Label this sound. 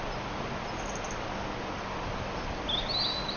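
birds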